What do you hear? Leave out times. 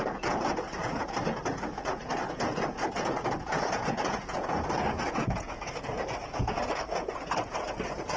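Heavy rain falling steadily on the car, heard from inside the cabin as a dense patter of drops.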